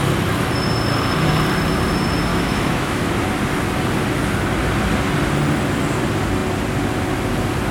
Anthipolochagou Tassopoulou, Ag. Paraskevi, Greece - ano plagia in the morning
recorded with zoom h4n